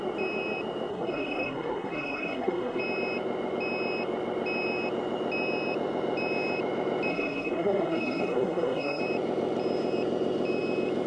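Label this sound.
RC truck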